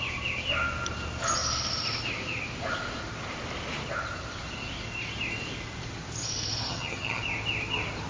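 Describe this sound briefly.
Several wild birds calling around a backyard.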